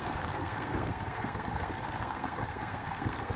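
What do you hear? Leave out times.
Motorcycle engine running steadily while riding along.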